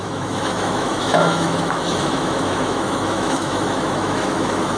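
A steel spoon spreading potato masala over a dosa on a hot iron tawa, with a sharp clink a little over a second in and a lighter tap soon after, over a steady hiss of the dosa cooking on the gas flame.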